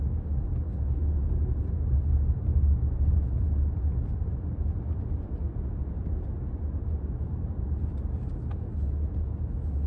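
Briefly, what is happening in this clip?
Steady low road rumble heard inside the cabin of a 2025 Toyota Camry LE hybrid as it drives.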